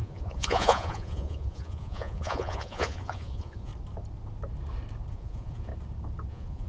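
A fish let go into shallow water beside a kayak: a splash about half a second in, then a few smaller splashes and drips, over a steady low rumble.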